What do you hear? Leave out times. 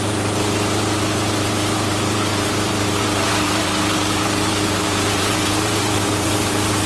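Esteban 9-in-1 multi-purpose chopper/shredder running steadily while leafy green plant material is fed into it.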